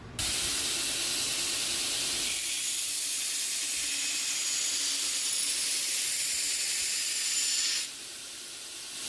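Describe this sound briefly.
Belt grinder grinding the bevels into a hardened 80CrV2 steel cleaver blade: a loud, steady hiss of the abrasive belt on steel.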